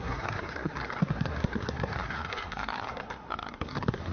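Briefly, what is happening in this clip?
Fireworks going off in a rapid, continuous barrage of sharp bangs over constant crackling.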